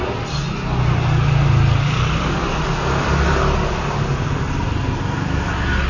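Motorbike engines running as they ride past close by, with general street noise. The sound swells about a second in, is loudest around one and a half and three and a half seconds in, and eases near the end.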